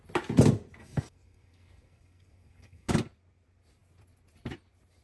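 Handling noise and a few sharp clicks from preparing the end of a Cat 6 network cable with a hand stripping tool. The loudest click comes a little over two and a half seconds in, and a softer one comes near the end.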